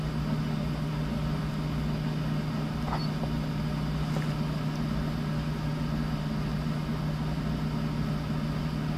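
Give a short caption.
A steady low background hum, unbroken throughout, with no squeaks from the plastic squeaker toy.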